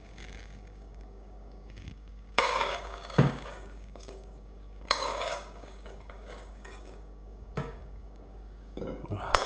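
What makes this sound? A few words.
spoon and pan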